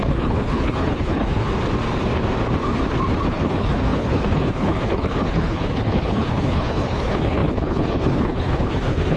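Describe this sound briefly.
Go-kart running at racing speed, heard from on board: a steady drone from the kart's motor whose pitch rises and falls a little with speed through the corners, over wind noise on the microphone.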